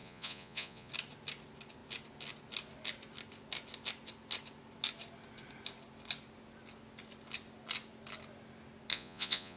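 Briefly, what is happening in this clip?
Small steel carving tool taking short scraping cuts into a tagua nut (vegetable ivory).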